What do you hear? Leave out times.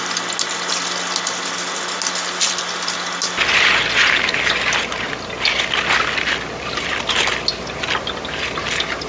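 Crisp romaine lettuce leaves snapped off the stalks of a hydroponic indoor garden and handled.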